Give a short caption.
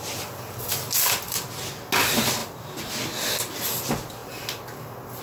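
Toy sword being swung and knocking.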